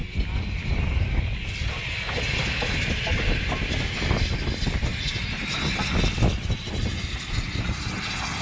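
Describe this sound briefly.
BR Standard Class 9F steam locomotive 92214, a two-cylinder engine, going past with a train of coaches rumbling along the track behind it. Wind buffets the microphone.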